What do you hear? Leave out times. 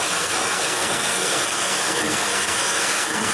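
LMS Fowler 4F 0-6-0 steam locomotive 44422 working a train past at low speed, with its exhaust beats coming faster and louder as it nears and passes, over a steady hiss of steam.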